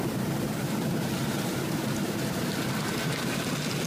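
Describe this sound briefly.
A car moving slowly along a snowy road: a low steady rumble of tyres and running gear.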